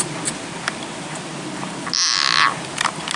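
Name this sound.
frog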